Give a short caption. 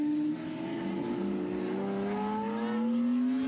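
Car engine accelerating hard through the gears.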